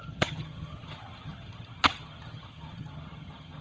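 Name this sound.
hoe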